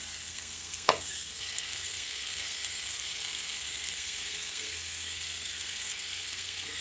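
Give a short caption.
Yogurt-marinated chicken pieces sizzling steadily as they fry in oil in a pan.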